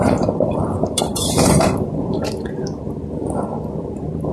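A wire whisk stirs a thick cream-cheese sauce in a stainless steel pot, making wet squishing sounds, with the wires clicking and clinking against the pot. It is busiest in the first two seconds, then settles to softer stirring.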